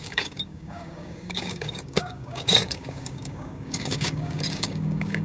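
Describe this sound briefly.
Small metal machinist's tools clinking and clicking as they are handled, with a dial indicator lifted out of its plastic case. Sharp light clicks come throughout.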